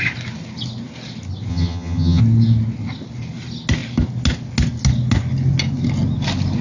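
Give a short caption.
Scattered bird chirps over a quiet rural background.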